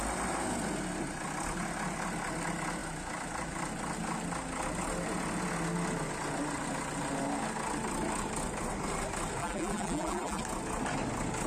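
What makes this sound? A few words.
backhoe loader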